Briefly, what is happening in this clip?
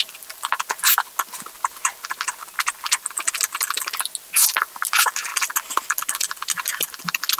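Biting and chewing a toasted sandwich with crisp lettuce: an irregular run of crunchy chewing clicks, with a few sharper bites among them.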